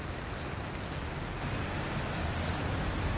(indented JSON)
{
  "title": "Palais de la Dynastie, Kunstberg, Brussel, Belgique - Fountain",
  "date": "2022-06-15 15:04:00",
  "description": "Trams and cars nearby.\nTech Note : Ambeo Smart Headset binaural → iPhone, listen with headphones.",
  "latitude": "50.84",
  "longitude": "4.36",
  "altitude": "63",
  "timezone": "Europe/Brussels"
}